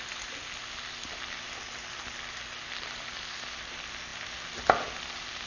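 Pork belly and dried tofu strips sizzling steadily in a wok, with two sharp chops of a knife through celery onto a plastic cutting board about a second apart near the end.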